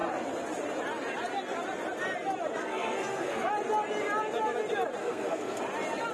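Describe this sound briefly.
Busy crowd chatter: many voices talking at once, steady throughout, with no single voice standing out.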